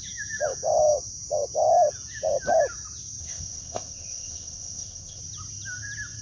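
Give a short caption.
Spotted doves cooing.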